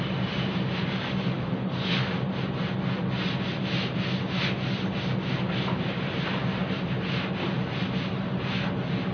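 A cloth being rubbed back and forth across a chalkboard, erasing chalk writing in quick strokes, a few a second, starting about two seconds in.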